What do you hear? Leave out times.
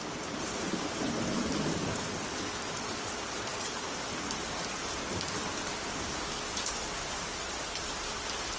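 Steady rain.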